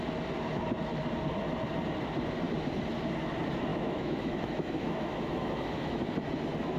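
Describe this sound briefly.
Motorcycle-powered rail cart (a San Cipriano 'brujita') running along the railway track, a steady loud rattle and clatter of its wheels on the rails.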